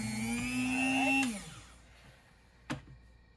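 Electric deli meat slicer's motor and spinning round blade running with a steady hum while slicing roast beef, its pitch dipping briefly. About a second in it winds down and stops, and a single knock follows about two and a half seconds in.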